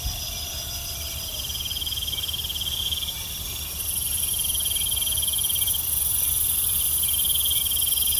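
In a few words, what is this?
insects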